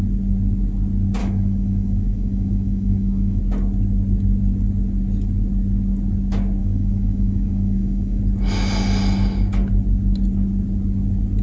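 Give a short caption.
A steady low drone on a few fixed low pitches.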